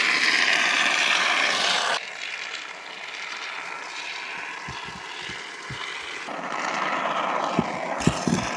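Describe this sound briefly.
Spray foam gun on a can of expanding foam hissing as it dispenses foam into gaps in the wall framing.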